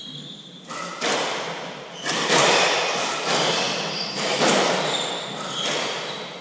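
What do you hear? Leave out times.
Hardball doubles squash rally: the hard ball cracking off racquets and the court walls in a string of sharp hits, echoing in the enclosed court, with a few short high squeaks between shots.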